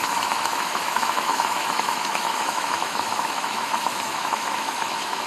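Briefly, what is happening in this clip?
Honey sizzling and bubbling against a red-hot metal ball.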